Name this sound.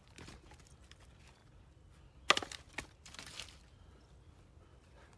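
axe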